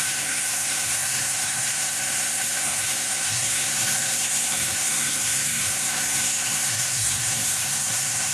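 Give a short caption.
Doosan 700XLY CNC lathe turning a large metal workpiece under flood coolant: a steady hiss of coolant spray over a constant machine whine and a low hum.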